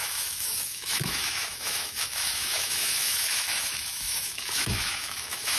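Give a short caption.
Soaked, soapy sponge being squeezed and worked by hand.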